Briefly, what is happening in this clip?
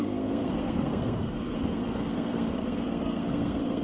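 Dirt bike engine running under throttle.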